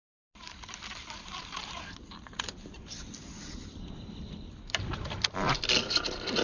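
About a second of dead silence, then quiet outdoor noise on the water with a few sharp knocks, building into a man's excited voice over the last two seconds.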